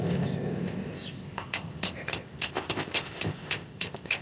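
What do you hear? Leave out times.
Hand-lever grease gun being pumped into a tractor's grease fittings.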